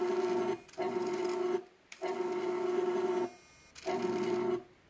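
A small electric motor in a model boat whirring with a steady buzzing pitch, in repeated bursts of about a second with short pauses between, as it drives the moving mast searchlight.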